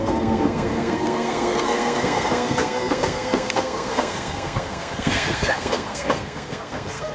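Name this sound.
electric train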